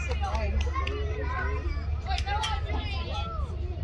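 Indistinct chatter and calls from several voices, children's among them, over a steady low rumble.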